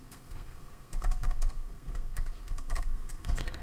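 Computer keyboard keys clicking lightly in short runs of keystrokes as a short passphrase is typed in.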